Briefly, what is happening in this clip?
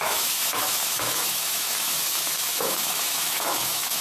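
Fried rice sizzling on a hot flat-top griddle, crisping in sesame oil and soy sauce, with a steady hiss. A spatula scrapes and taps against the griddle at irregular moments as the rice is stirred.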